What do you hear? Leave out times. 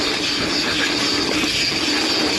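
Yeti SB150 mountain bike descending a dirt jump trail: the rear hub's freewheel gives a steady ratchet buzz while coasting, mixed with tyre noise and the knocks and chain rattle of the bike over bumps and landings.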